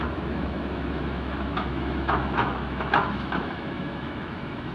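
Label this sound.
dump truck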